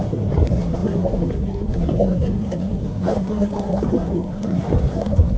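Water lapping and splashing against a bass boat's hull, with wind on the microphone and a steady low hum underneath.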